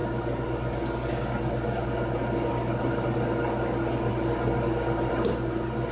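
A spatula scraping thick cake batter out of a stainless steel mixing bowl into a tube pan: faint soft scrapes and plops, with a light tap about five seconds in, over a steady low hum.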